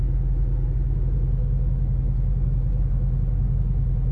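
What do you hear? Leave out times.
Semi-truck cruising on the highway at about 62 mph, heard inside the cab: a steady low drone of diesel engine and road noise.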